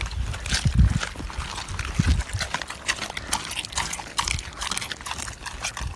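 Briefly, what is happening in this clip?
Dogs chewing raw meat close up: a run of irregular wet smacking and crunching clicks.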